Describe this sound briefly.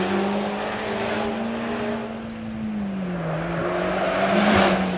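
Mitsubishi Lancer rally car's engine revving hard and dropping again and again as it accelerates out of and lifts into corners, the pitch climbing and falling many times. It grows louder whenever the car passes close.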